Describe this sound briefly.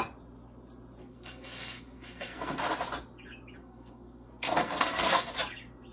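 Kitchen utensils and dishes handled on a counter.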